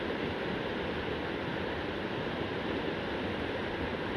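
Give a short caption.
Shallow river rapids rushing steadily over rocks.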